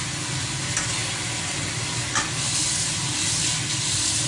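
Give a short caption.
Somen noodles boiling in a pot on the stove: a steady bubbling hiss over a low hum.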